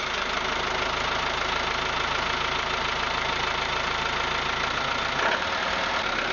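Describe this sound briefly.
Volvo Penta KAD32 supercharged marine diesel starting up and running at idle in its open engine bay.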